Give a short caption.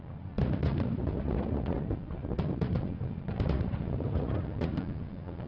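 Aerial firework shells bursting in rapid succession, a continuous barrage of booms and crackling.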